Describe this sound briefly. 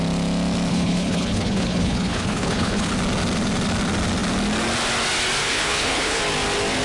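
Drag race car engines, loud, held at a steady high rev.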